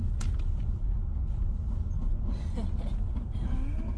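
Car cabin noise while driving: a steady low rumble of engine and tyres, with a sharp click about half a second in.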